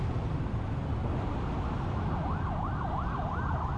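Motorcycle riding in city traffic heard from a helmet-mounted camera: steady engine, wind and traffic rumble. A little past halfway a siren starts up, wailing quickly up and down about three times a second.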